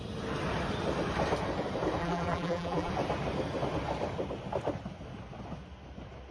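South Western Railway electric multiple unit passing at speed, its wheels running over bolted fishplated rail joints in a rapid, loud clickety-clack. The noise builds, holds for about four seconds and fades as the train goes by.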